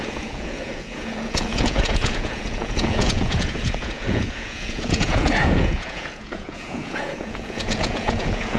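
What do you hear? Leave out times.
Mountain bike rolling fast down a rocky, rooty dirt singletrack: tyres crunching over dirt and stones while the bike's frame and chain rattle with a constant stream of knocks.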